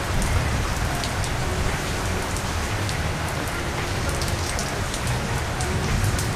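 Rain falling steadily, with scattered sharp drop ticks close by.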